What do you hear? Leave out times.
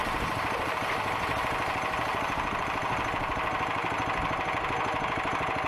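Homebuilt band sawmill running steadily, its small gasoline engine driving the band blade through a log.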